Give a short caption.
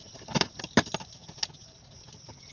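Scattered light clicks and taps of hands working on an opened induction cooktop: wire connectors pushed onto the control board and handled against the plastic housing.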